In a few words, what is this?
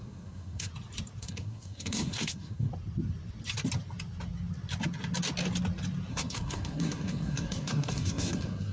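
truck engine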